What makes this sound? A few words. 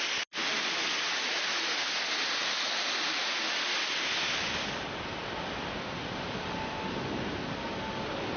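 waterfall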